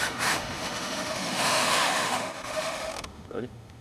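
HPI Savage Flux HP brushless RC monster truck driving on gravel: motor and drivetrain whine with tyre crunch, in surges with the throttle, then dropping away sharply near the end. Its rear differential pinion is going out.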